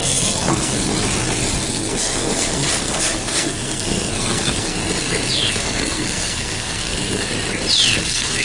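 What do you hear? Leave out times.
Gas torch flame burning with a steady hiss and rumble while aluminium tube is brazed with a filler rod.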